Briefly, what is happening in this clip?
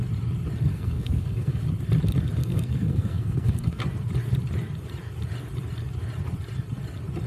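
Cyclocross bike being ridden hard: a steady low rumble of wind on the microphone and tyres rolling over rough ground, with scattered clicks and rattles from the bike.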